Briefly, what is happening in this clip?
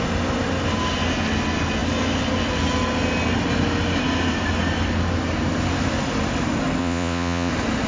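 Volvo EC250DL excavator's diesel engine and hydraulics running steadily under load as it digs soil and swings to load a dump truck.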